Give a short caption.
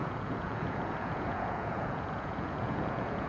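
Engines of a motorcycle-powered dune buggy and a quad running as they drive along a dirt track.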